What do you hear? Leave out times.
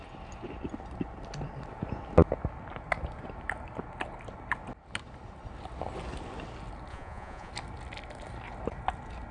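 Close-miked eating sounds: a man chewing and biting into grilled rib meat, with scattered sharp clicks from his mouth and from a fork on the plate.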